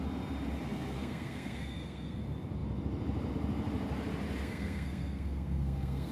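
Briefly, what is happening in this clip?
Northern Ireland Railways Class 3000 diesel multiple unit passing at close range over a level crossing: a loud, steady rumble of its underfloor diesel engines and wheels on the rails, with a faint thin high whine.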